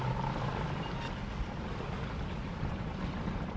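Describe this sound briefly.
A boat's engine running steadily as the small fishing boat is manoeuvred into position.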